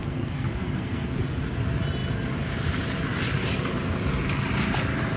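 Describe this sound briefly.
Steady low outdoor rumble.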